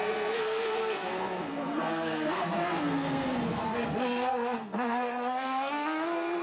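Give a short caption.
Fiat 600 racing prototype with a Suzuki engine, revving high and hard, its pitch climbing and dropping again and again as it is driven through a cone slalom, with brief breaks where the driver lifts off.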